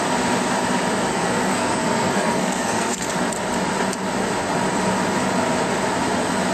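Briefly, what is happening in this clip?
Vertical double disc grinder running, its diamond-impregnated abrasive wheels grinding yttrium ceramic discs fed on a rotary carrier. It makes a loud, steady grinding hiss over a steady hum.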